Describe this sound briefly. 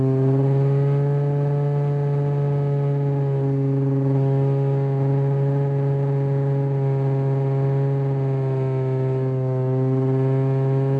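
RC model airplane's motor and propeller, recorded from a camera on the plane itself, running at a steady cruising pitch with slight rises and falls.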